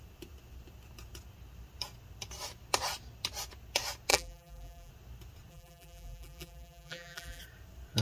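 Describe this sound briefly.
A plastic scraper scraping alcohol-softened battery adhesive off a laptop's aluminium case.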